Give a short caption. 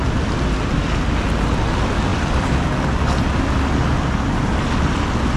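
Rainy city street ambience: a steady hiss of rain and of car tyres on the wet road as vehicles pass, over a strong low rumble.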